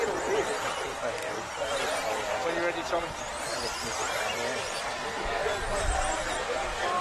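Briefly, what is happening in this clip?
Outdoor trackside ambience of distant, indistinct voices at a moderate, even level, with no single loud event.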